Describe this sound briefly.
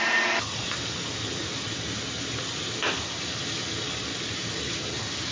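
Electric blender running as it blends a protein shake.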